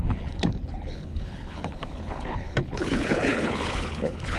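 Water sloshing and splashing around a kayak, with a few sharp knocks in the first few seconds and a steady low rumble underneath.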